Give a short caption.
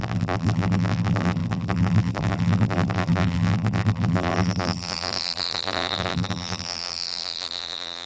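WINDA Amazing Ballet 220-shot 500-gram firework cake firing.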